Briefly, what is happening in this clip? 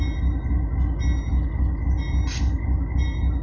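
Diesel-electric freight locomotive moving slowly along the track, its engine giving a steady deep rumble.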